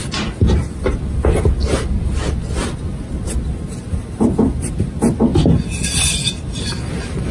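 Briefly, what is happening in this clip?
A rolling pin rolling lavash dough on a floured wooden cutting board: soft, irregular rubbing and scraping strokes, with a few sharp knocks of the pin on the board.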